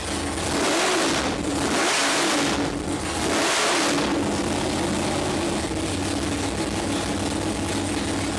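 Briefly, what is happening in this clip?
Nelson Racing Engines 632-cubic-inch naturally aspirated, carbureted big-block Chevy V8 running on an engine dyno.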